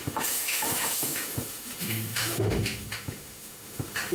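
A metal utensil clinking and scraping against a stainless-steel plate as fried dried fish are moved around, with a brief low pitched sound about two and a half seconds in.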